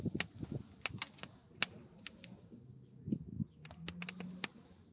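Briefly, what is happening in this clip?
Wood fire crackling.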